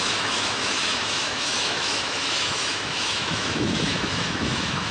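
Ol49 steam locomotive pulling away with a passenger train, its exhaust chuffing as an even hiss at about two beats a second. Low rumbling knocks come in the second half.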